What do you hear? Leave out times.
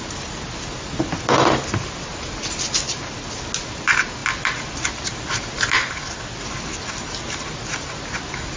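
Scattered small clicks and taps of metal tweezers and plastic pry tools against an opened iPad's frame and internal parts.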